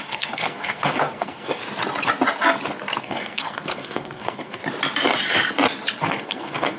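Metal tongs and chopsticks clicking and scraping against dishes and a metal serving tray of braised cod, in many short irregular taps, with a denser scraping patch about five seconds in.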